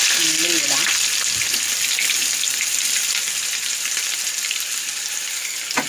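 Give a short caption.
Hot coconut oil in a steel kadai sizzling and crackling around popped mustard seeds and curry leaves.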